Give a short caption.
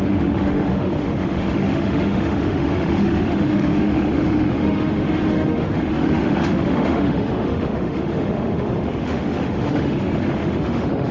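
Class 37 diesel locomotive's English Electric V12 engine running steadily under power, heard from an open carriage window close behind it, with rushing air and the wheels clicking over the rails.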